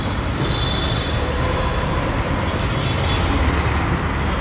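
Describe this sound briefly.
A steady low rumble of background noise.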